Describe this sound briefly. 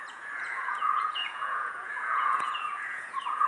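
A flock of birds calling together.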